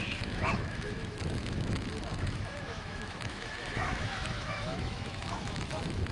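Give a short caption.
Dogs yelping and barking in short bursts, mixed with voices, over a steady low rumble.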